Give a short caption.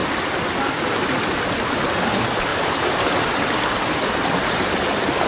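Fast-flowing floodwater rushing and churning along a street and through a narrow channel.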